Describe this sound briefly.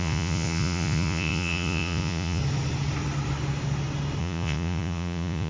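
An engine running steadily with a low drone.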